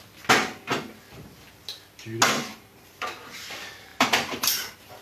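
Knocks and clatter of a plunge router being lifted out of a router table and handled: several sharp irregular knocks, one with a duller thud about two and a half seconds in.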